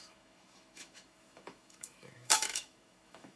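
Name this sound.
knock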